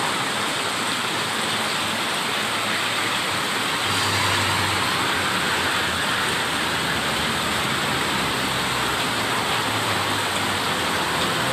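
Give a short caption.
Very heavy monsoon downpour, a dense, steady hiss of rain.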